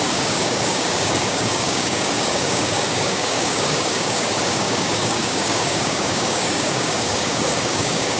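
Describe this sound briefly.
Multi-tiered waterfall pouring over rock ledges into a pool: a steady, unbroken rush of falling water.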